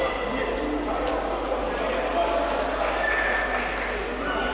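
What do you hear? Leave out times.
Distant, echoing chatter of players' voices in a large indoor sports hall.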